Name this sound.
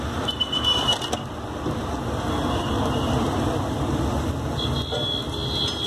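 spatula on griddle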